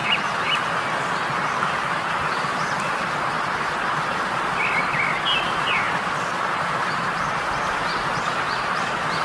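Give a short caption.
Hot oil sizzling steadily as battered chicken pieces deep-fry in a wok.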